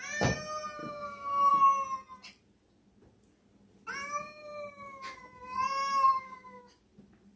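A domestic cat caterwauling at another cat: two long, drawn-out yowls of two to three seconds each, the second wavering in pitch. It is the hostile yowl of a cat confronting a rival. A short knock sounds about half a second in.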